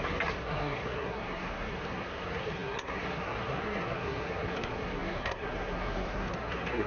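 A steady mechanical hum under a few faint metallic clinks, a wrench knocking against the forklift's pedal and master-cylinder fittings, heard about half a second in, again near the middle and once more a little later.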